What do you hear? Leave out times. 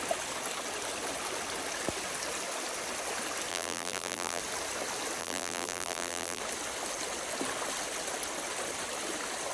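Brook babbling steadily: a continuous rush and gurgle of running water, with a few brief splashes standing out here and there.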